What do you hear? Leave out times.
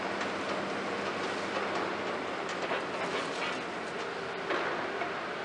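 Hitachi 210 tracked excavator loading broken concrete rubble into a steel tipper trailer.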